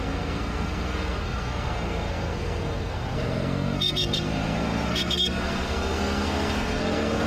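Motorcycle engine running while riding, with wind rumble on the microphone. About halfway through, the engine note rises steadily as the bike accelerates.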